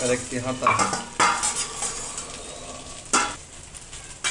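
Chicken and potato pieces sizzling in a frying pan while a metal spoon scrapes fried potato cubes out of a steel bowl into it and a spatula stirs. A steady frying hiss, with a few sharp metal clinks.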